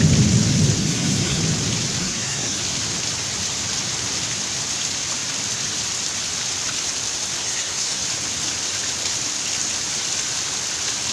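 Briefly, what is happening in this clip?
Heavy rain falling steadily, with three peals of thunder.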